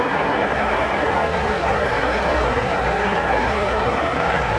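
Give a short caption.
Hohhot Metro Line 2 train arriving at an underground station behind platform screen doors: a steady loud rumble and rush of running noise.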